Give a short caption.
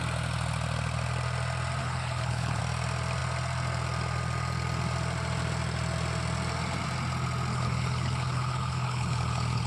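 John Deere 5310 tractor's diesel engine running steadily under heavy load while hauling a trolley piled with sugarcane.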